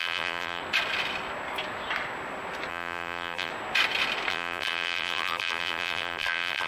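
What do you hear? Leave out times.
House sparrows and a house finch pecking seed from a feeder tray: irregular sharp clicks and taps of beaks on the tray, with a few short chirps.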